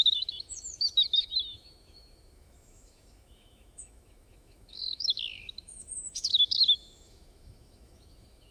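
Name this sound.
lovebird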